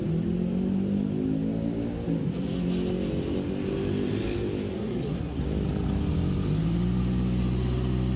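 Motorcycle and car engines passing close by and revving as road traffic moves off across a railway level crossing, several engine notes rising and falling over one another. From about six and a half seconds in, one engine's note climbs and holds steady.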